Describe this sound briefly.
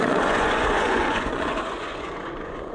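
Skateboard wheels rolling fast over rough, broken asphalt.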